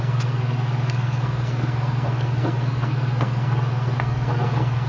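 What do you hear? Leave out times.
A steady low hum, with faint small clicks and scratches from a cotton pad on a wooden skewer being worked into the grooves of a metal toy-train knuckle coupler.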